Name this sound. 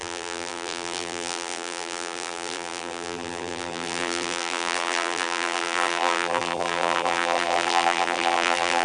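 hose spray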